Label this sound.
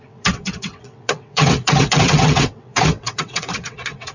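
typewriter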